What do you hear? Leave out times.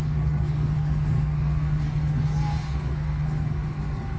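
Steady low rumble and hum of a high-speed train heard from inside the passenger car as it runs along the track.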